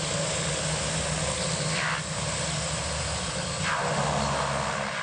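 A North American Rockwell OV-10B Bronco's twin Garrett T76 turboprop engines running at taxi power. The propellers make a low drone under a steady high turbine whine, and the sound swells slightly about four seconds in.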